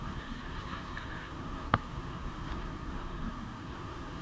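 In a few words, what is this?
knock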